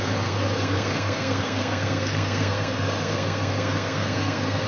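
Steady whirr of a kitchen extractor fan over the stove: a low hum under an even hiss, with one light click about two seconds in.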